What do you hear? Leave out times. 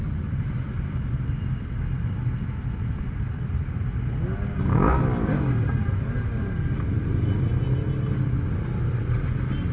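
Motorcycle engines of a slow-moving pack of riders, their notes rising and falling as bikes pull away and throttle back.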